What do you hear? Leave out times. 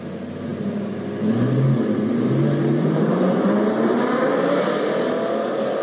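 BMW M3 E92's V8 with a Herrmann valve exhaust, revved hard again and again.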